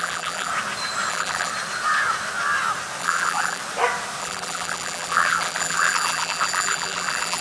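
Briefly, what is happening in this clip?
Birds calling.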